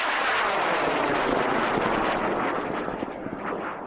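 A high-power rocket's solid-fuel motor burning through its launch: a loud rushing noise with a dense crackle, slowly fading near the end as the rocket climbs away.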